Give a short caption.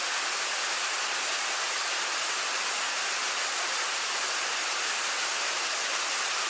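Heavy monsoon rain pouring down, a loud, steady, even hiss with no other sound standing out.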